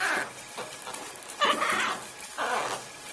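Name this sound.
moss rustling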